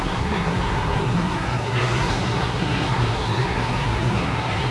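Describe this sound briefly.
A steady low background hum.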